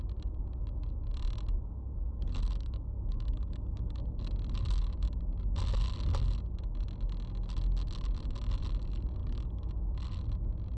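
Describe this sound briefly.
Cabin noise of a moving car recorded by a windscreen dashcam: a steady low road-and-engine rumble, with frequent irregular clicks and scrapes over it.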